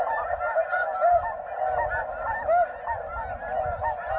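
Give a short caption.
Snow geese calling in a dense, unbroken chorus: many overlapping high yelping honks from a large flock.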